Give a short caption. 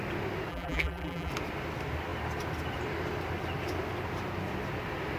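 Hands working an oxygen sensor's wiring connector into its harness among engine-bay wiring: faint scattered clicks.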